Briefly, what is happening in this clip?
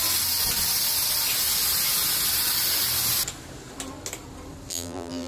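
Two knocks as a large ceramic floor tile is set down.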